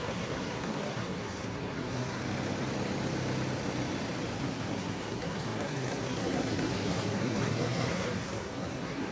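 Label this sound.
traffic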